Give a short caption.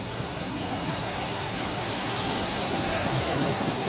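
Surf on a sandy beach.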